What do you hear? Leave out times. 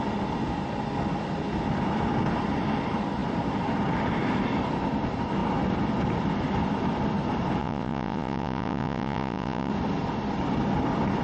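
Suzuki SV650 V-twin engine running as the motorcycle rides along, mixed with steady wind and road rush.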